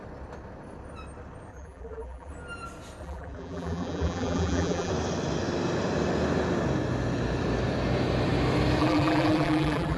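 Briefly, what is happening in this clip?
A heavy dump truck drives past close by.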